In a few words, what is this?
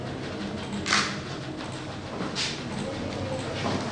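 clicks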